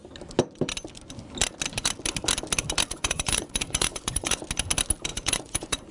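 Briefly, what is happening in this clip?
Ratchet chain binder being cranked to tighten a tie-down chain, its pawl clicking rapidly with the chain links rattling, in runs with a few short pauses.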